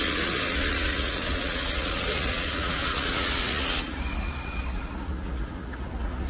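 A steady spraying hiss, strongest in the high range, that cuts off abruptly about four seconds in and leaves a much quieter low background. It matches car-washing equipment running.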